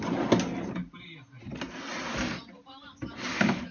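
A wooden pull-out cabinet section running on white metal drawer slides: three rasping sliding strokes, the first about a second long, with a sharp knock as it stops about half a second in and again near the end.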